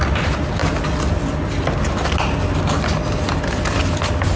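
Folded paper being handled and pressed together by hand: faint scattered rustles and crinkles with a couple of sharper paper clicks, over a low steady room hum.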